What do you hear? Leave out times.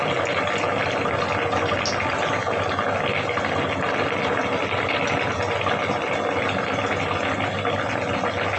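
Soyabean and potato curry simmering in a kadhai covered with a steel plate, a steady bubbling.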